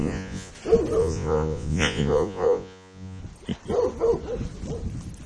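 Young dog making short, pitched vocal noises in quick clusters while play-wrestling and mouthing a person's hand.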